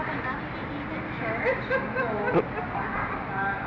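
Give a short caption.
Supermarket ambience: indistinct voices of other shoppers over a steady background noise, with scattered clicks and rattles.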